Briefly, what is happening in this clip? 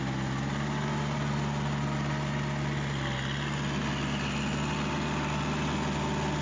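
Kubota L5018 tractor's diesel engine running steadily while it pulls a Maschio rotary tiller through a flooded paddy.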